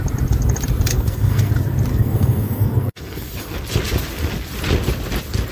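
A vehicle's engine running steadily while driving, a low rumble that cuts off abruptly a little under three seconds in. It is followed by quieter scattered clicks and rustling from something handled close by.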